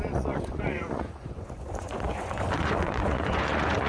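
Wind buffeting the microphone in a steady low rumble, with a louder, hissing rush building from about halfway in.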